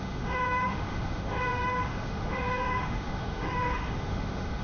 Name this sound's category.
Sound effects > Vehicles